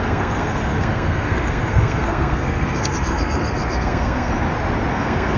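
Steady outdoor background noise with no clear single source, and a brief run of about six high chirps about halfway through.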